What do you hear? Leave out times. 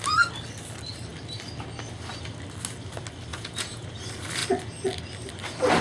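Young German Shepherd puppies eating soft food from a metal pan: small clicks, taps and smacking sounds as they lap, with newspaper rustling under their paws.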